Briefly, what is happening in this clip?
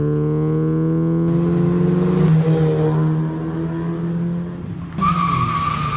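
Toyota Vios four-cylinder with an aftermarket full exhaust and intake, accelerating hard through the gears. The exhaust note climbs in each gear and drops back at each upshift, in two runs.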